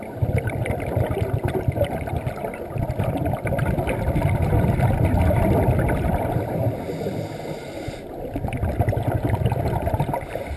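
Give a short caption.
Scuba regulator exhaust bubbles rumbling and gurgling underwater in long bursts with quieter gaps between, the rhythm of a diver's breathing.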